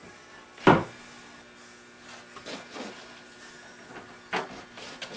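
Wooden boards being handled and set down on a plywood workbench: one sharp wooden knock about a second in, then several lighter knocks and scrapes.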